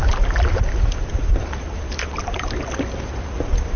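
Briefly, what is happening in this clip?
Kayak paddling on calm river water.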